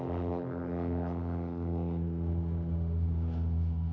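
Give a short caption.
Single-engine propeller airplane flying low along the runway, its engine and propeller making a steady, loud drone with a sweeping, phasing tone as it passes.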